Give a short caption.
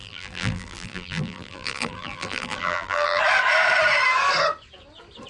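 Young chicks peeping, a busy run of short high falling cheeps; they are hungry, with their feed nearly gone.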